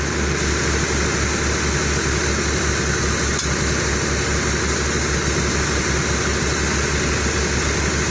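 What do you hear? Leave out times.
Automatic clay brick extruding machine running steadily, its drive chugging with a fast, even low beat under a continuous hiss.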